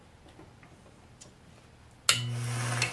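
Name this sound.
e-cigarette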